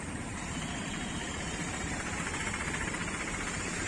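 Engines of vehicles stopped or crawling in congested traffic, with a close engine running steadily at idle.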